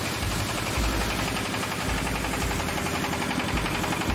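Single-cylinder diesel engine of a walking power tiller (경운기) running steadily under way, with a rapid, even chugging beat.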